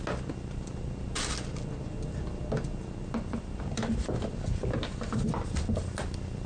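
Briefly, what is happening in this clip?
Cat playing with a feather wand toy: scattered light taps, knocks and rustles as it bats at the toy against rattan furniture and a wooden floor.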